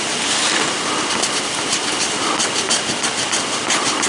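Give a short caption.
Lead-removal polishing cloth scrubbing the front face of a stainless steel revolver cylinder.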